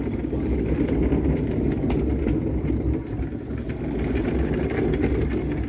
Sound effects > Objects / House appliances
OBJWhled-Samsung Galaxy Smartphone, CU Wheelie Bin Rolling Nicholas Judy TDC
A wheelie bin rolling. Recorded at Lowe's.
Phone-recording, roll, wheelie-bin, wheels